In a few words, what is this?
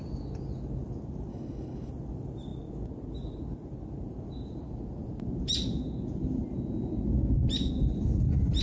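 bird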